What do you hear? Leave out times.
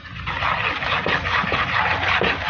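Silicone spatula stirring thin, wet flour batter in a plastic bowl.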